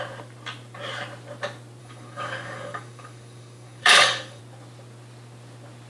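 Wooden toy push walker being handled by a baby: the wooden handle rattles and knocks against the box a few times, then one loud, sharp wooden clack about three and a half seconds in.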